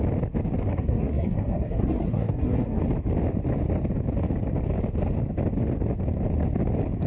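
Yamaha FJ-09 motorcycle riding at road speed, heard mostly as a steady rush of wind on the microphone.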